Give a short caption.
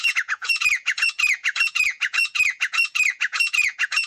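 Female grey francolin calling.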